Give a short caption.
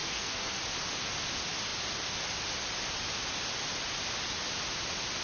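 Loud, steady static hiss, brightest in the high frequencies, with no change.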